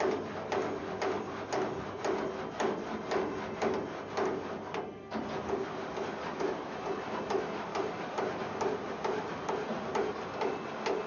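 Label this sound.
trim jack screw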